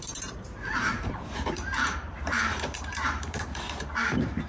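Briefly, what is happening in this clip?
Hands working soft dough and a knife cutting through it onto a wooden board, in scattered knocks and clicks.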